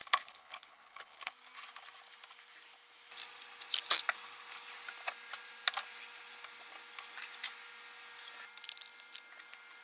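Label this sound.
screwdriver work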